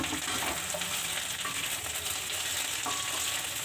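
Cut okra sizzling in hot mustard oil in a stainless steel kadhai as a steel spoon stirs it, with a few spoon clinks against the pan near the start and about three seconds in.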